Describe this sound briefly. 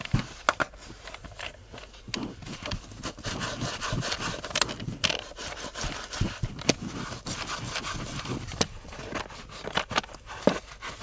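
Sticky lint roller rolled in strokes over a car's ribbed rubber floor mat and carpet, a scraping sound full of small clicks and crackles.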